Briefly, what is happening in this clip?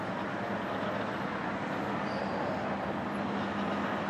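Steady outdoor din of distant vehicle traffic, with a faint low engine hum coming and going.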